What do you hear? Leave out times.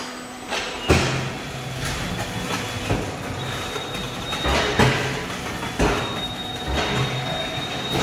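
ENDEAVOUR-iF3500 automatic hydraulic fly ash brick press running through its pressing cycle, with a steady hum and repeated metallic clanks and knocks of the mould and pallet gear.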